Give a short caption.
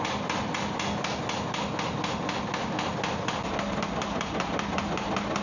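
Motor-driven power hammer forging a hot curved steel blade on its anvil block: a fast, steady stream of metal-on-metal blows that starts abruptly.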